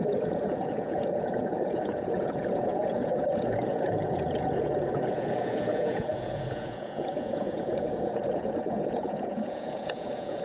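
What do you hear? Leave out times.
Muffled underwater sound picked up through a camera housing.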